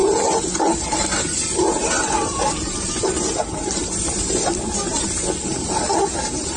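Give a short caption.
Metal ladle stirring a simmering curry in a metal pot, scraping and knocking against the pot's sides and bottom in irregular strokes, over a steady high hiss.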